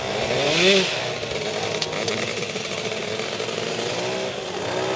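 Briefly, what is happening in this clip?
Piaggio Ciao moped's small two-stroke engine running as it is ridden past, with a buzzing note.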